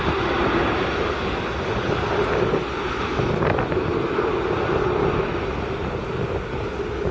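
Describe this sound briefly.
Boeing 737-800's two CFM56 turbofan engines running with a steady jet rumble as the airliner rolls out along the runway after landing.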